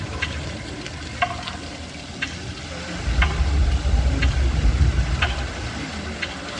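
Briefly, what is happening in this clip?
Water-show fountain jets spraying and splashing down, a steady crackling hiss with scattered sharp clicks, over an uneven low rumble.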